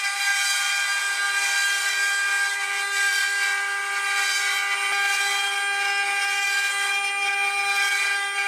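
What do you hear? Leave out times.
The high-speed spindles of a multi-head 4-axis CNC wood router whine steadily as they carve spiral wooden balusters.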